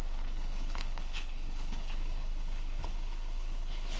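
SUV engine idling steadily with a low hum. Over it come several short crunches of footsteps in snow and a single low thump about three seconds in.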